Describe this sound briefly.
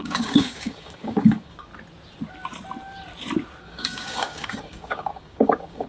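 Hands rubbing wet spice paste into a raw whole lamb carcass, making soft squelches and small slaps.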